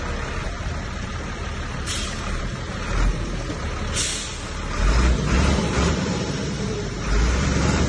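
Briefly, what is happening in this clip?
Heavy diesel earthmoving machinery working, its engine rumbling and swelling under changing load. Several short, sharp hissing bursts cut through it over the span.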